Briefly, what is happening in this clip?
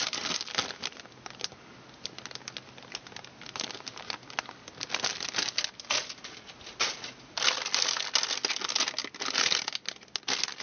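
Clear plastic bags crinkling as bagged plastic model-kit runners are handled and turned over, in irregular bouts with short pauses between them.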